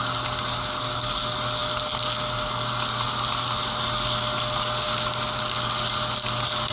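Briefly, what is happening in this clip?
HO scale model Tangara electric train running on its track: a steady low hum with a couple of light clicks.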